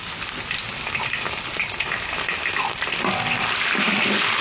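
Chili bean paste (doubanjiang) sizzling in hot oil with ginger, garlic and Sichuan peppercorns in a large iron wok, while a metal spatula scrapes and clinks against the wok. The sizzle gets louder about three and a half seconds in.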